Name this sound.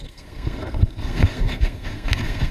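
water splashing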